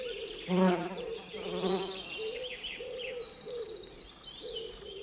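Bees buzzing around foxglove flowers, the buzz wavering up and down in pitch, loudest about a half and one and a half seconds in.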